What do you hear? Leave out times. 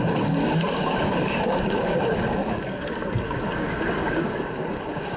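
Scuba diver's regulator breathing underwater.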